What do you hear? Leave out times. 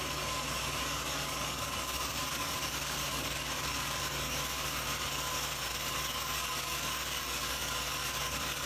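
Sawmill machinery running steadily.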